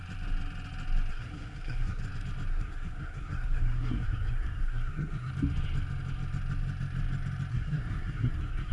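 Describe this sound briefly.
Yamaha snowmobile engine running steadily at low speed while the sled travels over snow. Occasional knocks and rattles come through.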